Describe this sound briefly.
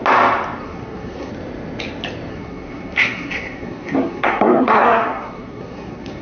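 Electric rice cooker being loaded and set, with clunks and knocks from the inner pot and lid.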